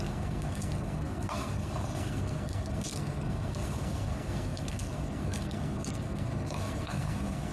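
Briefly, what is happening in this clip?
Fingers picking chopped walnuts out of a small plastic tub and sprinkling them, heard as scattered faint clicks and rustles over a steady low room hum.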